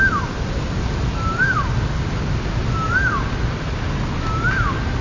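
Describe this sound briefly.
Steady low outdoor background rumble.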